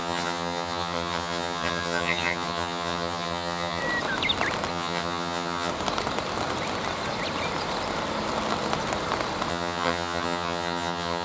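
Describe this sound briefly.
Steady haze of flowing river water and light rain, with a few faint, short high bird chirps and whistles scattered through it.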